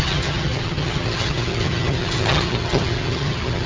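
2013 Scion FR-S's 2.0-litre flat-four idling steadily, with a couple of sharp clicks from the car door being opened near the end.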